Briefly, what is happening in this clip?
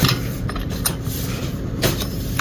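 A flat steel washer clinking against a chainsaw's clutch-side shaft and housing as it is handled and fitted onto the shaft by hand.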